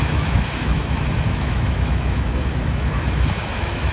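Steady low rumble of wind buffeting the microphone over a boat's engine, recorded aboard a moving speed boat ferry; the sound cuts out for an instant just after the start.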